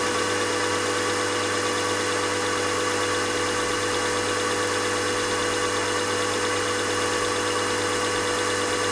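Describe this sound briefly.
Milling machine running steadily as a half-inch four-flute end mill takes light cuts in a cast iron piston, a constant machine hum made of several held tones.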